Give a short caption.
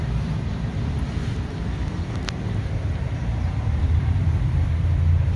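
Isuzu 6HK1 mechanically injected turbo-diesel inline-six idling steadily.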